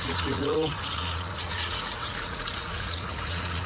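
Water spraying steadily from a garden-hose nozzle into a two-stroke motorcycle cylinder block, a ported Kawasaki ZX150 block, rinsing out the metal dust left from porting.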